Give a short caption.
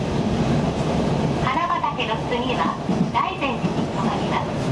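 Steady running noise heard inside a Nishitetsu limited-express electric train car at speed, with voices talking indistinctly over it.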